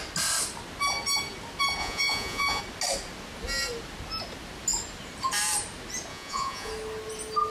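Birds calling outdoors: a run of short, repeated chirps in the first few seconds, with a few brief noisy bursts in between, and a steady tone coming in near the end.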